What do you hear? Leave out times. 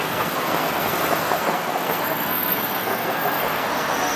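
Busy city road traffic.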